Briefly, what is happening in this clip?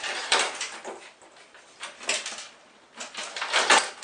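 Hands working a ribbon cable loose inside a dismantled inkjet printer: irregular plastic clicks, scrapes and rattles.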